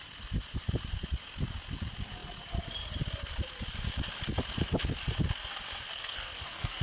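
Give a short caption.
High-pressure jet of water gushing up out of the ground.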